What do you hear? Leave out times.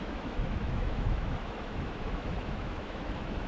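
Small mountain stream rushing over rocks, a steady hiss, with gusty wind buffeting the microphone.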